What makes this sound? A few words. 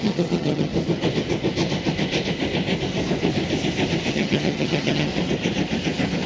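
steam locomotive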